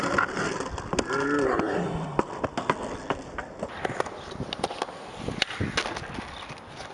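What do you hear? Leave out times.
A skateboard rolling on rough asphalt, with repeated sharp clacks of the board popping, striking the concrete curb and landing.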